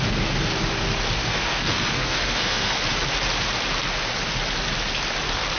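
Steady rain falling, an even hiss of drops with no rhythm or break.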